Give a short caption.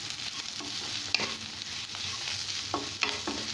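Sliced ivy gourd frying in oil in a pan and being stirred with a wooden spatula: a steady sizzle with irregular scrapes and taps of the spatula against the pan.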